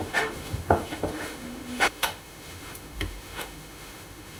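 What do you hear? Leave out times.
Metal spoon scraping and clinking against a ceramic bowl in irregular strokes, stirring a thick paste of soft butter, sugar and cinnamon.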